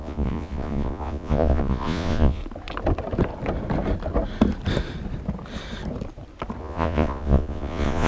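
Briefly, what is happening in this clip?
Branches and brush crackling, snapping and scraping right against a helmet camera, with irregular knocks and rustles, as riders push through a thicket to reach a dirt bike down in the undergrowth.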